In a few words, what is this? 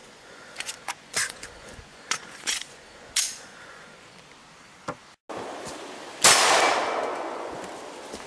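pistol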